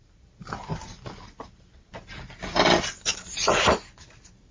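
Paper pages of a pop-up picture book being handled and turned: a few light rustles and clicks, then two louder rustling sweeps of paper about three seconds in.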